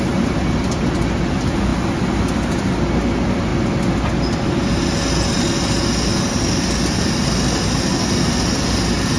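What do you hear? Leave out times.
Okamoto OGM12-20UB CNC universal cylindrical grinder running, its grinding wheel spinning against the work under a coolant stream: a steady hum and hiss.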